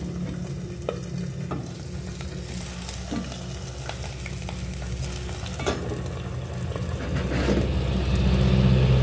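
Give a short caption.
Salted fish frying in hot oil in a covered pan.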